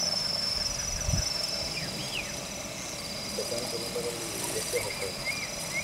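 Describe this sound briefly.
Insects trilling in repeated short, high-pitched bursts in outdoor grassland ambience.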